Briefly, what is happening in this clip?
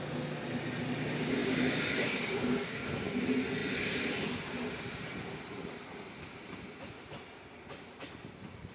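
Diesel locomotive hauling a passenger train passes close by.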